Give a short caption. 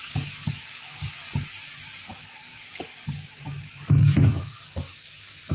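Masala paste sizzling steadily in hot oil in a kadai, stirred with a wooden spatula that scrapes and knocks on the pan.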